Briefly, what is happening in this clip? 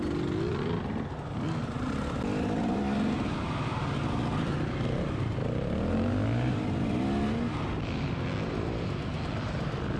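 Enduro motorcycle engine revving, its pitch rising and falling again and again with the throttle.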